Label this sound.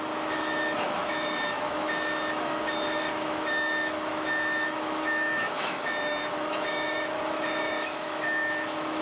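reversing alarm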